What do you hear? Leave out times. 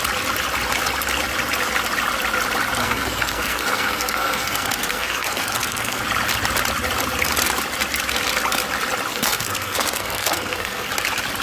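Water swirling steadily in a whirlpool vortex, with scattered short clicks and crackles throughout.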